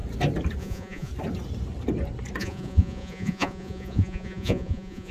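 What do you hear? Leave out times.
Handling noise from unhooking a small summer flounder that has swallowed the hook: scattered short clicks and rustles of the rag, line and fish in the hands, over a steady low rumble.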